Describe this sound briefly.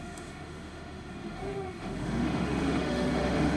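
Compact track loader's diesel engine running under hydraulic load as it works a tree shear.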